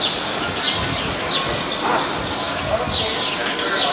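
Outdoor background of many people's voices murmuring, with a run of short high chirps that sweep downward, several each second.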